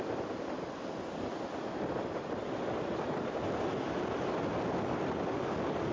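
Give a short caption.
Road noise inside a moving minivan: a steady mix of engine, tyre and wind noise. The sound shifts abruptly several times.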